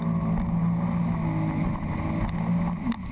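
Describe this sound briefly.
Small motorboat's engine running at speed across choppy water, its pitch dipping and recovering several times, over the rush and splash of water along the hull.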